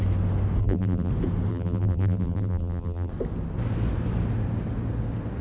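Outdoor ambience on open water: a steady low hum under an even rushing noise, shifting slightly in tone about three and a half seconds in.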